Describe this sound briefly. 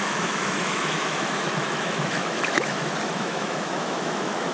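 Shallow river water running over stones: a steady rush of flowing water.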